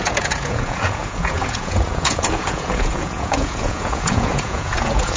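Fishing boat at sea: a steady low rumble with wind on the microphone, a few sharp knocks, and a louder noisy burst near the end.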